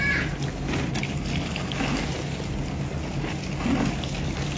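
Water from a garden hose spraying onto leafy plants, a steady hiss and patter. A short high chirp comes right at the start.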